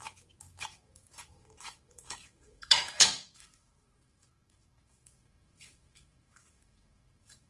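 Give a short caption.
Slime being squeezed and kneaded by hand, giving irregular wet clicks, pops and crackles as trapped air bursts, with a few louder squelching bursts along the way.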